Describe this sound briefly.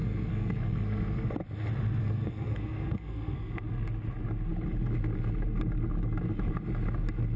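Air Creation Tanarg ultralight trike's engine and propeller running steadily, heard close up from the seat.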